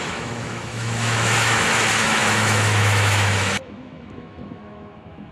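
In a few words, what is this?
turboprop aircraft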